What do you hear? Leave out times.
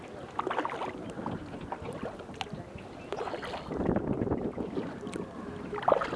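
A double-bladed paddle dipping and pulling through lake water in strokes on alternate sides of a Delta 10 kayak, with splashing and dripping from the blades.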